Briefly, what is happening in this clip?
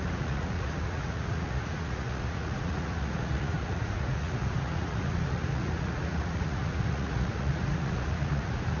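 Steady heavy rain falling, a dense even hiss that neither builds nor fades.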